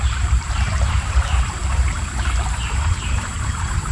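Small river flowing and trickling steadily over a low rumble, with a short falling chirp repeating about twice a second.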